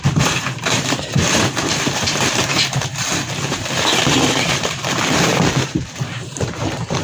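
Packaging being pulled and torn open by hand: irregular crinkling, rustling and crackling with scattered knocks, as a fiddly box is worked open.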